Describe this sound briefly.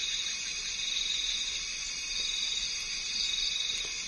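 Steady chorus of night insects.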